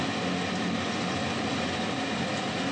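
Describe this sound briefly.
A steady hum and hiss in the kitchen while popcorn kernels heat in oil in a lidded stainless steel pot.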